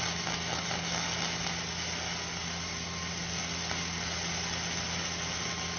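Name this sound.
welding arc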